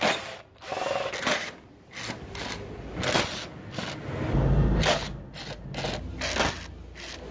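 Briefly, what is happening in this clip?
Metal parts and hand tools clinking, knocking and rattling as a generator's cover plates and terminal wiring are taken apart.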